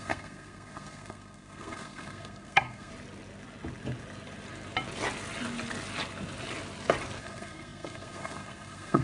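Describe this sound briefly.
A wooden spatula stirring thick spinach-and-chicken curry in a metal pan, with a faint steady sizzle and now and then a sharp knock or scrape of the spatula against the pan.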